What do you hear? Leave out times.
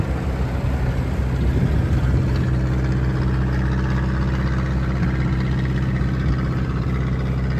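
Ferguson 35 Deluxe tractor engine idling steadily at an even speed.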